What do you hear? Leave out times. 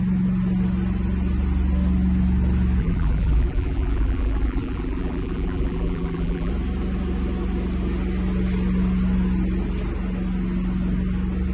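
A steady low hum with a low rumble beneath it, slowly swelling and fading in level.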